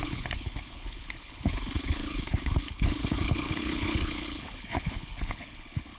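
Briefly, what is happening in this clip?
2008 Husqvarna TXC 450 dirt bike's four-stroke single-cylinder engine being ridden hard on a trail.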